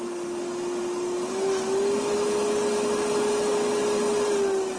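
Vitamix blender running at speed on a thick mixture of frozen bananas and cocoa powder, a loud steady motor whine whose pitch rises a little about one and a half seconds in, then winds down as it is switched off near the end.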